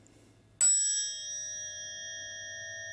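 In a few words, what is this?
tuning fork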